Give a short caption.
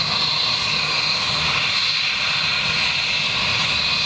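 Jet engines of a Wizz Air Airbus A320 whining steadily as the airliner moves on the runway.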